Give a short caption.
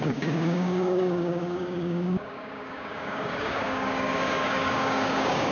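Škoda Fabia R5 rally cars' turbocharged four-cylinder engines running hard at high revs on a stage. The pitch holds, dips and climbs again with gear changes and lifts.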